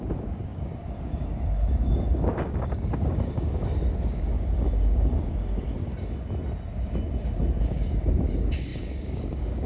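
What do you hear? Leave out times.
Diesel locomotive horn sounding for a grade crossing.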